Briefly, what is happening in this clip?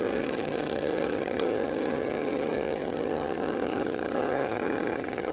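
Small long-tail racing speedboat engines running flat out, the high engine note wavering in pitch.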